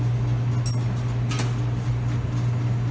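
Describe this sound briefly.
A steady low machine hum, with a few light clinks of stainless steel milkshake cups and pottery mugs being handled and set down.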